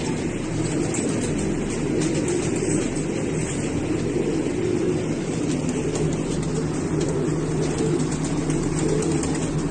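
Many pigeons cooing together in a loft, blending into a steady low murmur, with a constant low hum underneath.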